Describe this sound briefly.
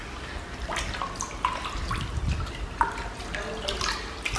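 Water sloshing and splashing in a plastic basin as hands scrub a natural sharpening stone, with drips falling back into the water as the stone is lifted.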